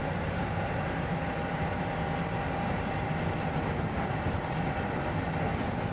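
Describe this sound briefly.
Volvo B7TL double-decker bus on the move, heard from inside the saloon: its six-cylinder diesel engine runs steadily under a constant rumble of road and body noise.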